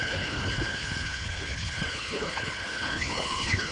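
A small motor whining steadily, its pitch stepping up and then back down a little after three seconds in, over a low rumble and water noise.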